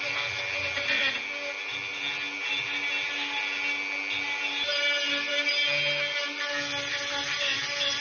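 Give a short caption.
Handheld rotary tool running with a steady high whine while its small bit grinds and scrapes rust from inside the narrow metal tubes of an antique spirit stove burner. The scraping comes and goes as the bit works in and out of the tubes.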